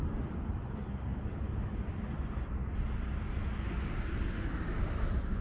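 Steady low rumble of passing vehicle traffic, growing a little louder toward the end.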